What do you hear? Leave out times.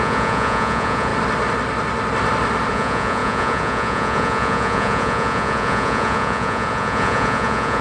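Passenger ferry launch's engine running steadily, an even drone heard from on board.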